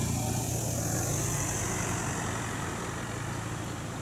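Motor vehicles passing and moving away: a steady engine rumble that slowly fades.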